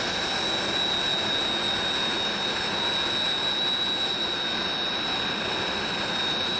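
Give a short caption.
A Kawasaki OH-1 and a Bell AH-1S Cobra helicopter flying past and away, their rotors and turboshaft engines giving a steady, high-pitched whine over a broad rushing noise.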